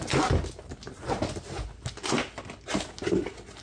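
Cardboard box being opened and handled by hand: the flaps pulled open and the box knocked and scraped, with a run of irregular thunks and rustles.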